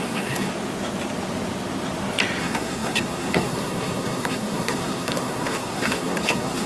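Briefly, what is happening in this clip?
Scattered light clicks and taps of a small screwdriver working on the screws of a hard drive in a metal drive caddy.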